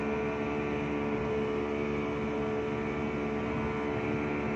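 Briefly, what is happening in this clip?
Yamaha 200 hp outboard motor running steadily at high speed, driving a loaded speedboat, its engine note holding one even pitch over the rush of water and wake.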